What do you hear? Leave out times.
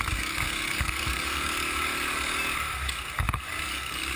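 Go-kart engine running under the driver, its pitch rising and falling through the corners. Wind rumbles on the microphone, and short knocks and thumps come through the chassis.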